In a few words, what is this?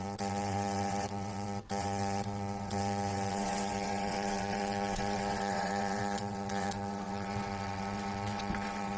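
air pump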